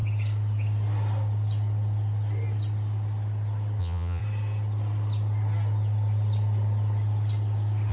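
A bird chirping repeatedly, short falling calls about once a second, over a steady loud low hum.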